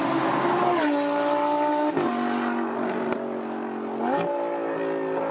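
Lamborghini Huracan LP610-4 Spyder's 5.2-litre V10 through a Fi valvetronic catback exhaust with the valves open, accelerating hard. The engine note drops sharply at gear changes about a half and one and a half seconds in, and there are two short sharp cracks in the second half.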